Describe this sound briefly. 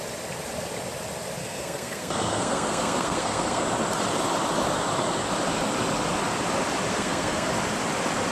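Mountain headwater stream running over rocks and small cascades.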